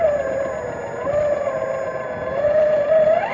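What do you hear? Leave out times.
Traxxas Summit RC crawler's electric motor and gear drivetrain whining under throttle as it drives through snow, the pitch wavering up and down with the throttle.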